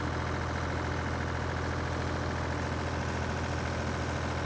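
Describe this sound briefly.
Ford 4000 tractor engine idling steadily.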